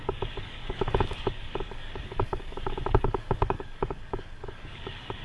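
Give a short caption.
Cyclocross bike rattling over bumpy dirt and grass.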